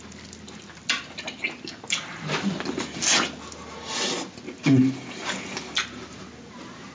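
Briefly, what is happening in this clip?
Close-miked eating of corn on the cob: wet chewing and bites with scattered sharp mouth clicks and smacks, and a couple of short low hums.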